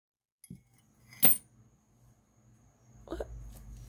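Coins taken from a change cup and set down on a dollar bill on a table: a faint tap, then one sharp, ringing clink about one and a half seconds in. A short vocal sound follows near the end.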